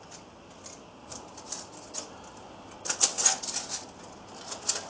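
Head gasket clicking and tapping against the ARP head studs as it is fitted down over them onto the engine block: scattered light clicks, with a quick flurry about three seconds in and a few more near the end.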